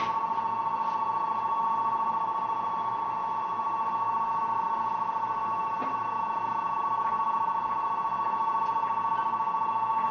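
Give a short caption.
Steady electrical whine in two close tones from the electric trains standing at the platform, running on without change.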